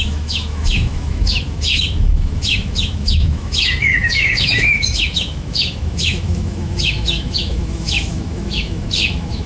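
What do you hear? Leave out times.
Small birds chirping over and over in short high calls.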